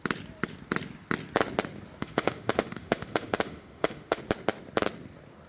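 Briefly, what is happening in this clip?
Rowdy Dragon 99-shot consumer firework cake firing.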